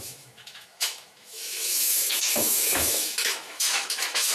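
A steel tape measure's blade being drawn out along a window sill: a sharp click, then a hiss of the sliding blade for about two seconds, followed by a run of light clicks and taps near the end.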